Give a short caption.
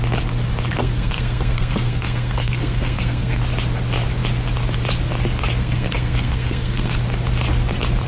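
Havanese puppies nursing from their mother.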